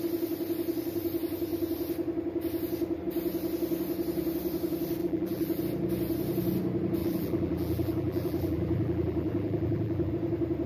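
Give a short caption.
Air compressor running with a steady hum, feeding a gravity-feed paint spray gun whose air hisses in short spurts as the trigger is pulled and released.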